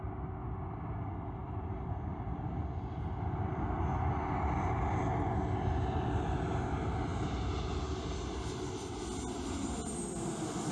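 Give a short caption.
Ryanair Boeing 737-800's jet engines passing close on landing: the engine whine rises in pitch.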